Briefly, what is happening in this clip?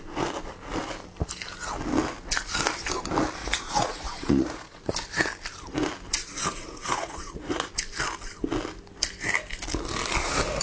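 A block of frosty shaved ice, dipped in passion fruit pulp, being bitten and chewed.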